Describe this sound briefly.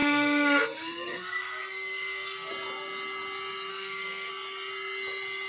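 Flexible-shaft rotary tool whining as its bit grinds the plastic of a motorcycle front fender. The whine is loud and slightly lower-pitched while the bit bites.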